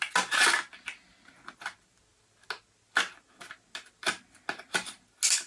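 Small black cardboard box being handled and worked open by hand: a scrape of card sliding on card about half a second in, then scattered light clicks and taps.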